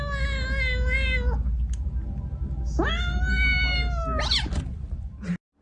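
Kitten meowing: two long meows about three seconds apart, the first sliding slightly down in pitch, the second rising then holding, and ending in a short high rising squeak.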